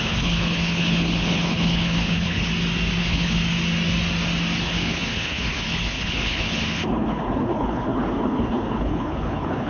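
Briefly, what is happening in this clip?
Pressure washer spraying a jet of water onto a truck's body panels and glass for a rinse.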